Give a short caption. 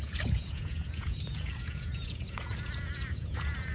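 Wind buffeting the microphone with a steady low rumble.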